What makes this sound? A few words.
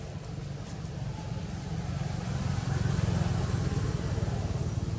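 car engine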